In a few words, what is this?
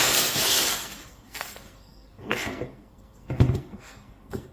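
plastic bag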